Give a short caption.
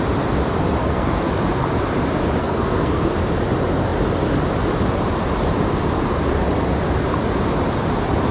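Steady rush of fast-flowing river water from the West Branch of the Ausable River, an even noise that holds unchanged throughout.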